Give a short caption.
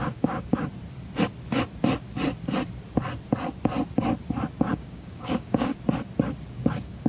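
Wooden graphite pencil sketching on paper, going over the outline of a circle.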